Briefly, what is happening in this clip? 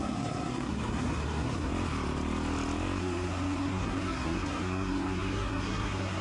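Honda CRF dirt bike's four-stroke single-cylinder engine running while being ridden, its pitch rising and falling with the throttle.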